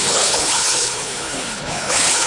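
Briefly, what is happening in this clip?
Brushless electric motors of RC short-course trucks whining, the pitch rising and falling over and over with the throttle, including the SC10 2wd's 17.5-turn brushless motor, over a steady hiss.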